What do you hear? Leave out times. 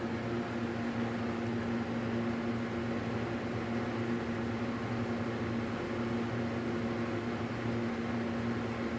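A steady, even machine hum with a low drone and no change in level.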